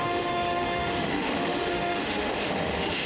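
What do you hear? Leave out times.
Passenger coaches of an express train passing at speed, the wheels clattering over rail joints in a steady rush of rolling noise.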